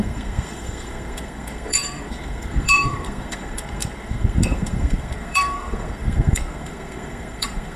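Metal spoon clinking against a glass bowl while stirring soaked glutinous rice in butterfly pea juice. There are about six ringing clinks, the loudest about two, three and five and a half seconds in, with soft wet stirring between them.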